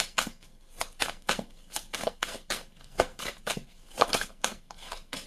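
A tarot deck shuffled by hand, overhand style: an uneven run of quick, crisp card flicks, several a second.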